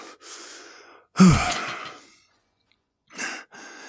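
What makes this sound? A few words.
sigh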